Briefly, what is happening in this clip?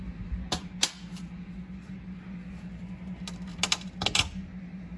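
Tungsten-carbide wheel glass cutter scoring a sheet of glass.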